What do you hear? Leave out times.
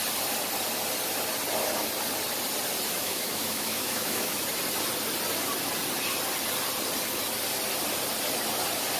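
Hot-water pressure washer spraying steadily into a car's engine bay, the jet striking the engine parts.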